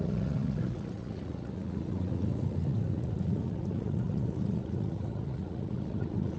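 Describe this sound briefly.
A small motorboat's engine running and changing speed.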